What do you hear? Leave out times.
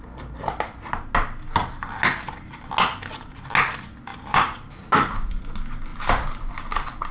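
Hands handling trading-card boxes and a hard plastic card case on a glass counter: a string of sharp clicks and knocks, with crinkling of packaging in between.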